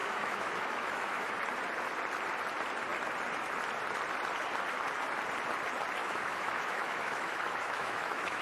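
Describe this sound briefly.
Audience applauding: a dense, steady round of clapping that holds at an even level.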